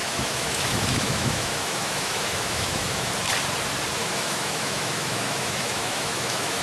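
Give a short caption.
Steady, even hiss of outdoor background noise.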